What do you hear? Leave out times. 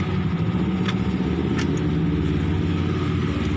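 Motorcycle engine running close by, its pitch rising and falling now and then as it is revved and eased off.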